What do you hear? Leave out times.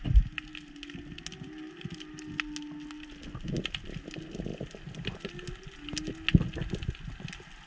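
Underwater sound picked up by a camera in its housing: a steady bed of scattered sharp clicks and crackles.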